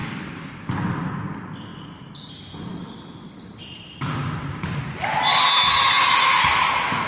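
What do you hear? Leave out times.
Volleyball rally in an echoing sports hall: repeated ball hits and thuds.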